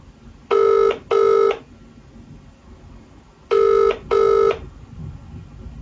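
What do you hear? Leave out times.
Telephone ringback tone playing through a smartphone's speaker.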